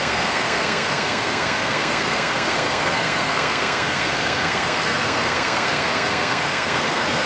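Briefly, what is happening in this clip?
Heavy rain pouring down steadily, an even rushing hiss with no let-up.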